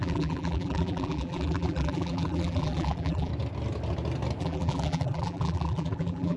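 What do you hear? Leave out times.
Drag car with a ProCharged Hemi engine, heard from inside the car as it rolls along: wind and road noise.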